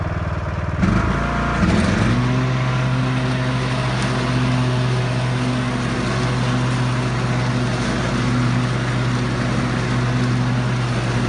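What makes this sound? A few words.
lawn mower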